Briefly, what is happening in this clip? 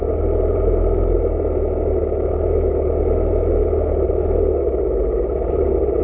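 Honda XR600's single-cylinder four-stroke engine running steadily as the motorcycle rides along a dirt road, heard from on the bike.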